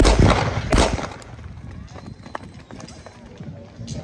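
Starting pistol fired for a sprint start: a sharp bang, then a second shot under a second later. Quieter outdoor background follows.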